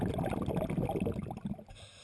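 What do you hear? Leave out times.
Underwater bubbling from a scuba diver's regulator exhaust.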